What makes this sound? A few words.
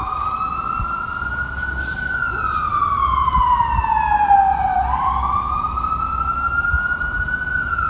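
siren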